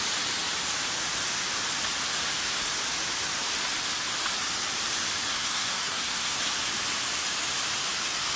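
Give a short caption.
Steady rushing of a waterfall and the rocky stream below it, an even wash of falling water.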